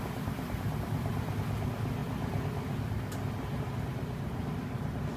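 Whirlpool WLA8444 belt-drive top-load washer spinning, its motor and belt-driven transmission running with a steady low drone. There is a faint tick about three seconds in.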